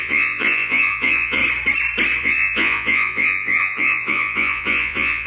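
Young duck calling over and over in a quick, even run of short peeps, about four or five a second.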